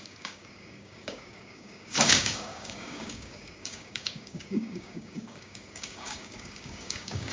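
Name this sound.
kitten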